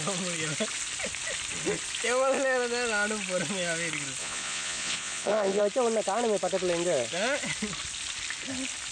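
Chicken legs frying in oil and butter in a flat pan over a wood fire, a steady sizzle, with a man's wavering voice over it in three stretches.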